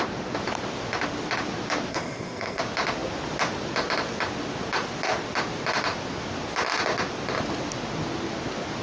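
Moluccan cockatoo grinding its beak: irregular runs of short, dry clicks from the lower mandible scraping against the upper, thickest a little past the middle and stopping near the end. Beak grinding like this is the sign of a relaxed, content bird settling down.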